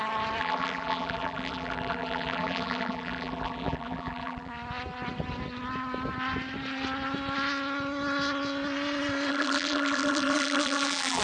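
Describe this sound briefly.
HobbyKing pulse jet on a Multiplex Funjet Ultra RC plane running in flight with a loud, steady buzz.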